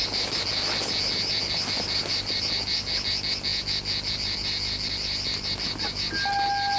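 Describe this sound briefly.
A steady, high-pitched chorus of insects chirring throughout.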